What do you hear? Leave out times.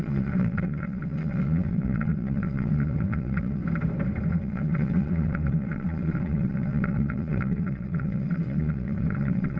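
Small steam locomotive running, heard close up from on board, with a steady rumble and clatter.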